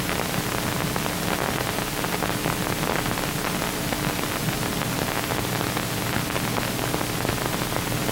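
Steady hiss with faint scattered crackle and a faint low hum: the background noise of an old film soundtrack, with no distinct sound events.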